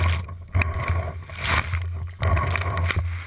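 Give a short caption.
Tall grass rustling and scraping against a camera mounted on a paintball marker's barrel, with a steady low rumble and many short knocks from the gun being handled and moved through the grass.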